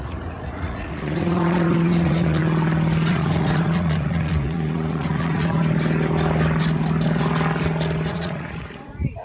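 Propeller aircraft engine running at a steady pitch with a fast ticking, coming in about a second in and dropping away near the end.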